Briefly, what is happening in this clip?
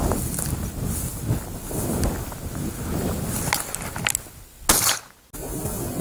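Wind buffeting the microphone in uneven gusts, with the brushing of dry grass and weeds as the hunter walks through them.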